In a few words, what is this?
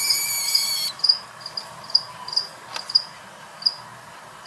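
cricket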